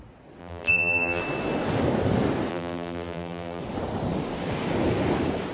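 Ocean surf washing in and swelling twice, starting about half a second in and fading near the end. At its start there is a short bright ding lasting about a second.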